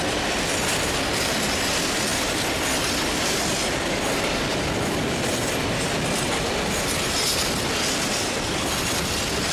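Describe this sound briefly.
Container freight train's loaded flat wagons rolling past on the track.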